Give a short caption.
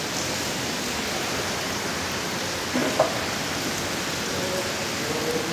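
Steady background hiss with no clear source.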